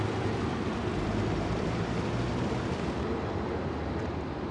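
A fire engine's engine running steadily, a low rumble with a steady hiss above it. The highest part of the hiss thins about two and a half seconds in.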